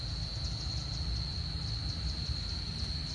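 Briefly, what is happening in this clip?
Insects calling in one steady, high-pitched drone over a constant low rumble.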